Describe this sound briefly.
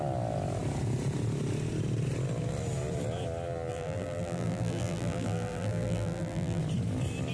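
A group of small motorcycles running together on the road, their engines rising and falling in pitch as the riders speed up and ease off.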